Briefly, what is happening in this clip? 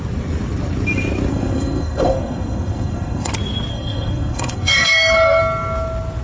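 Busy street ambience.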